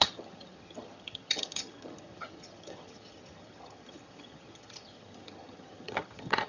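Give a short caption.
Boiled peanut shells being split open by hand: a handful of sharp cracks and soft crackles.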